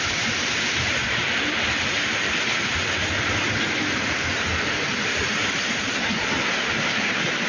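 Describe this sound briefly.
Very heavy rain pouring down, a loud, steady, even hiss.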